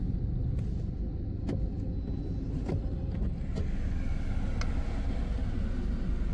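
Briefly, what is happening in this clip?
Low, steady vehicle rumble with a few sharp clicks and knocks.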